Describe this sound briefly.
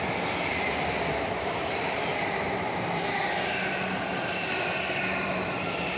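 ICE high-speed train passing close by along a station platform: a loud, steady rush of wheels and air with higher whining tones that waver above it.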